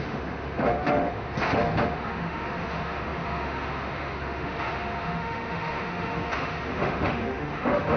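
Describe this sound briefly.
Roller coaster train rolling slowly into its station on the brake run, a steady low rumble and hum of wheels and drive tyres.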